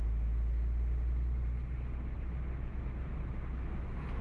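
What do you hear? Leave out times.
Road and engine noise heard from inside a moving car's cabin: a steady tyre and engine rumble.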